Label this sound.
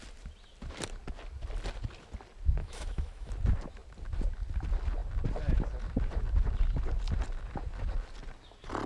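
footsteps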